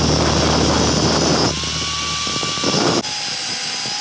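Angle grinder with a thin cut-off disc running and cutting through a threaded metal rod, a steady motor whine under the grinding noise. The sound changes abruptly about one and a half seconds in and again about two and a half seconds in, becoming lighter and quieter.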